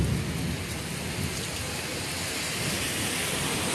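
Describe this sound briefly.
Thunder rumbling after a bright lightning strike over steady rain.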